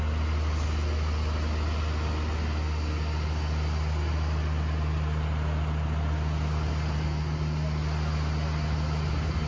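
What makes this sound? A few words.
street sweeper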